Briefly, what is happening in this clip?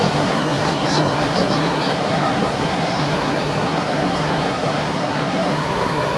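Passenger train hauled by a GT18LA-2 diesel locomotive running away down the line, its engine and wheel noise fading steadily.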